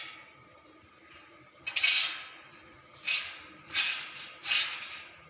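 A hammer striking the steel of a spiral staircase: about six blows, each with a short metallic ring, the loudest a quick pair about one and a half seconds in.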